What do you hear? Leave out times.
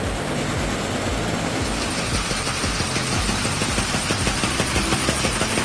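Mechanical flapping-wing rig running.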